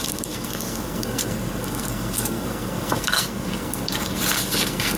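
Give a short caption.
Bamboo leaf wrapping of a zongzi (sticky-rice dumpling) being peeled back and handled, crinkling and rustling in short bursts.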